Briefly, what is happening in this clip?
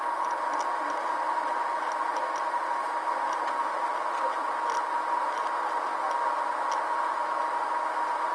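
Steady road and engine noise inside a moving car's cabin, with a constant hum and faint, irregular light ticks scattered through it.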